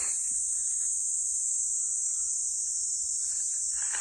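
A steady high-pitched hiss over a low hum, with two brief noises, one at the start and one about four seconds in.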